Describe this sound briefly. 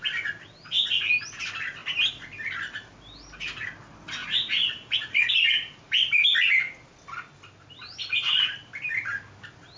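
Red-whiskered bulbuls calling, a busy string of short, sharp chirping notes in quick bursts that come and go.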